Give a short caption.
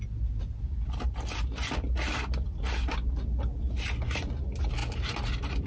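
Close-miked chewing of a McDonald's chicken nugget dipped in sauce: crisp crunches and mouth sounds come in a quick, irregular run over a low steady hum.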